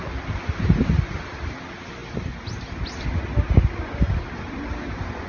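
Wind buffeting the microphone in irregular low gusts, with two short, high, rising bird chirps about three seconds in.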